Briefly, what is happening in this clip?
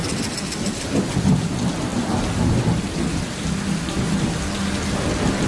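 Thunderstorm.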